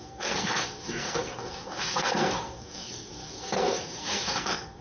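Rummaging through shopping items: rustling and handling noises in irregular bursts, with a sharp click a little under four seconds in.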